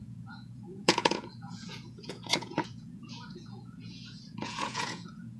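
A plastic cup handled against a wooden table as a beetle is scooped into it: a few sharp clicks and knocks, then a brief scraping rustle about four and a half seconds in, over a steady low hum.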